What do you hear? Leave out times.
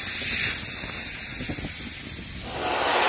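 Air carbon arc gouging of steel bucket plate.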